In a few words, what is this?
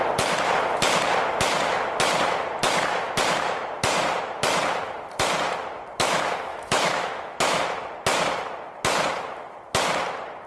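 pistol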